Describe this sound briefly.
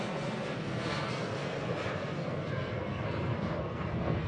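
Boeing 757-200 jet engines at takeoff power as the airliner rolls, lifts off and climbs past: a broad roar that builds and stays loud.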